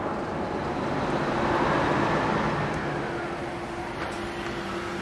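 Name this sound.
traffic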